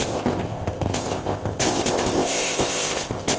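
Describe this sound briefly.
Fireworks display: aerial shells bursting and crackling in a rapid, near-continuous barrage of sharp reports.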